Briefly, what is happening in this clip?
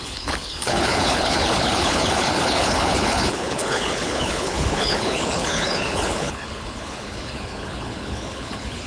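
Outdoor forest ambience while walking a dirt path: birds chirping and footsteps.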